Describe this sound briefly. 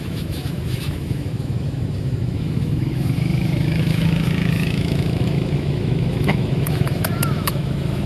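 A motor engine running steadily in the background.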